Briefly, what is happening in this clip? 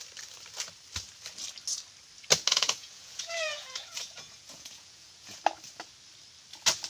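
Long-handled palm harvesting chisel (dodos) stabbing and chopping into the woody frond bases of an oil palm.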